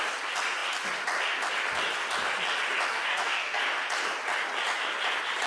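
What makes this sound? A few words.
audience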